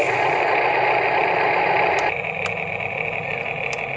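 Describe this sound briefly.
Huina radio-controlled wheel loader working its bucket: a steady mechanical whir of the toy's motors and gearing.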